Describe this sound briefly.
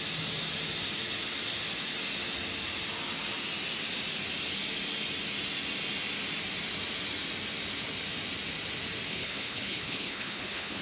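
Hot-air seam welding machine running: a steady hiss of hot air from the welding nozzle over a low, even hum as it seals tape along a fabric seam.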